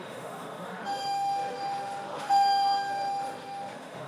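Elevator arrival chime ringing twice at the same pitch, about a second and a half apart, the second stroke louder, each fading as it rings. A click from the call button being pressed comes just before.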